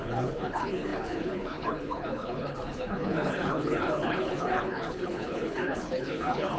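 Chatter of many people talking at once at tables, voices overlapping so that no single one stands out.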